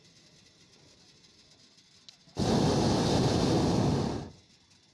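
Hot air balloon's propane burner firing in one blast of about two seconds, starting and stopping abruptly a little past halfway in.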